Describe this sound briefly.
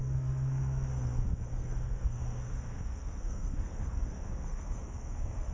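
Rushing floodwater and wind on the microphone.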